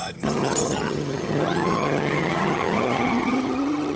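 McLaren convertible sports car pulling away and accelerating, its engine note rising steadily, with some tyre squeal as it sets off.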